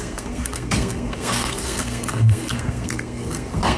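A monkey grooming a person's skin at close range: soft, scattered clicks from its fingers and mouth picking through hair and skin. A dull low thump about two and a half seconds in and a brief rustle near the end.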